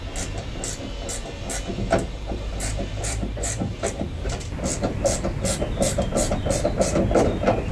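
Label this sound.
hand tool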